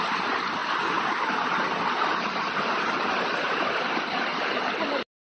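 Small rocky stream splashing down between boulders in little cascades, a steady rush of water that cuts off abruptly a little over four and a half seconds in.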